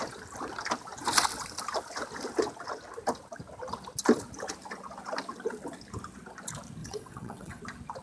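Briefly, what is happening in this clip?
Gill net being hauled by hand over the side of a small boat: water splashing and dripping off the wet mesh, with many irregular taps and knocks of the net and catch against the boat.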